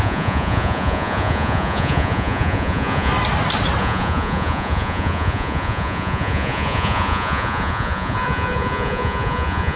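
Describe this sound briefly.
Steady road traffic: cars passing with engine and tyre noise.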